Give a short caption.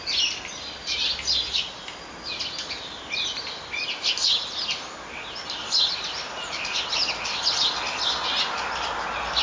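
Common starling singing: a long, unbroken run of short chattering notes mixed with a few slurred whistles.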